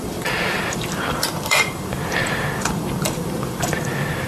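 Tuna scraped out of an opened tin can into a cast-iron pan with a metal utensil: soft scraping and light metal clicks, with one sharp metallic clink a little under two seconds in.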